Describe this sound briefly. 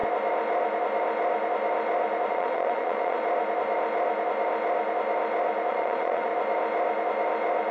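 Model diesel locomotive's onboard sound system (MTH RailKing O-gauge SD45) playing a diesel engine start-up.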